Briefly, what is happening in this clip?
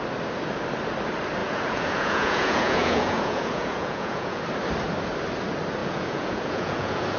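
Steady wash of surf from the sea below, with road traffic alongside.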